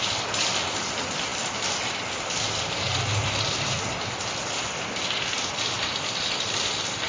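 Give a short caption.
Steady rain falling: an even hiss of rain with many small individual drop hits.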